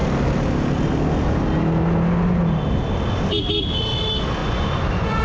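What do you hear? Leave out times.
Riding through busy city traffic on a motorcycle: steady wind and engine noise, with other vehicles' horns honking several times.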